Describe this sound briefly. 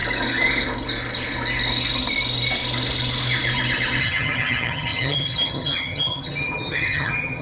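Small cage birds in an aviary chirping and trilling, many calls overlapping in quick runs, over a steady low hum.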